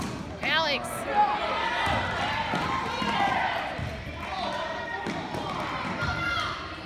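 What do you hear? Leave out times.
Basketball game sound on a hardwood court: a ball dribbling and players and spectators calling out throughout.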